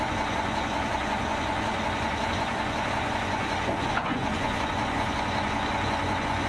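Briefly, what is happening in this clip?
Mack E7 12.0-litre straight-six turbo diesel of a 2002 Mack MR690S refuse truck idling steadily.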